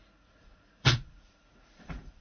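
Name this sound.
paper handling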